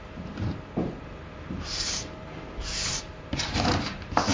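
Light workbench handling noises: a few soft knocks as tools and a metal helping-hands stand are picked up and set down on a cutting mat, with brief rustling hisses in between.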